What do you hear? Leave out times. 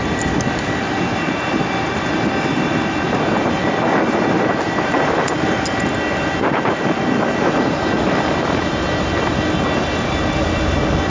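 Steady drone of a ferry's engines and machinery underway, several constant tones over a rumbling noise, with a few brief whooshing gusts of wind or sea.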